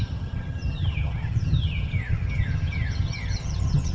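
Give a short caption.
Wild turkey gobblers gobbling again and again, each gobble a quick rattling run of falling notes.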